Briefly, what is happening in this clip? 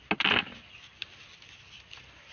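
Sweet potato tubers knocking into a plastic bucket: a sharp click.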